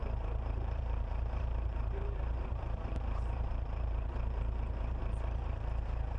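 Fishing boat's engine running steadily while trolling: a constant low drone with an even hiss of wind and water over it.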